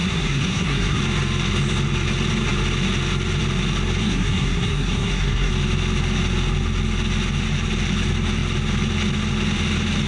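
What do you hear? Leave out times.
Motorcycle engine running steadily at highway cruising speed, heard from a camera mounted on the bike.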